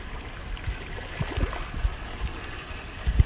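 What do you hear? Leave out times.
Wind buffeting a body-worn GoPro's microphone: a steady low rumble with a few dull thumps.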